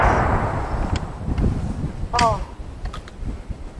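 The rolling echo of a gunshot from a long gun fades away over the first second or so, followed by a few faint clicks.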